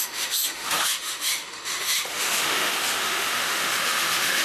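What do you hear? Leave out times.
Hand tools working wood: irregular knocks and taps mixed with rasping and scraping strokes.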